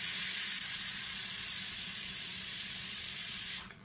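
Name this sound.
stirring spoon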